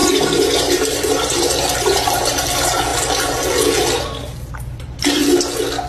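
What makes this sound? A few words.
water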